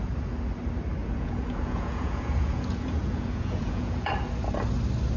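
Steady low rumble of outdoor street traffic, with a single sharp clink a little after three and a half seconds in as a plate is set down on another plate.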